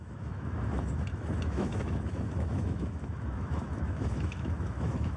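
After a moment of silence, strong storm wind buffeting a Hilleberg solo tent, heard from inside: a loud, constant low rumble with rapid flapping and rattling of the tent fabric.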